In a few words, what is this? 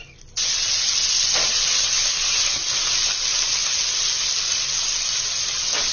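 frying food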